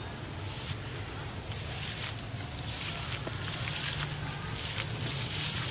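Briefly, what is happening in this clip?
A steady, high-pitched drone of insects in the rice fields.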